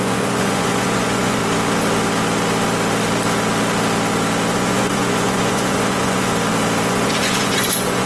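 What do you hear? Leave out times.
Cat D5 bulldozer's diesel engine running steadily.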